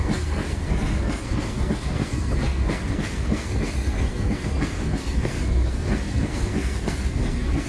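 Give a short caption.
Loaded goods train's open-top wagons rolling past close alongside: a steady loud rumble, with the wheels clicking over the rail joints in a continuous clickety-clack.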